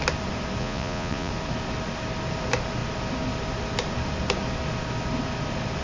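Computer mouse clicking four times, short sharp clicks spread unevenly over the seconds, over a steady faint hiss and electrical hum.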